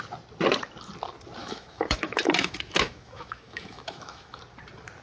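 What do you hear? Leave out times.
Shallow water sloshing and splashing among sedge and reeds as litter is fished out, mixed with the crinkle of a plastic carrier bag. It comes in uneven stretches.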